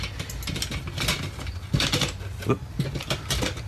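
Irregular light clicks and taps of small objects being handled, with a sharper knock about two seconds in.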